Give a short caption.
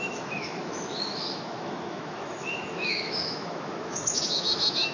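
Birds calling in trees.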